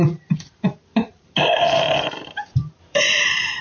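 A woman laughing: a few quick, short bursts of laughter, then two longer breathy, wheezing laughs.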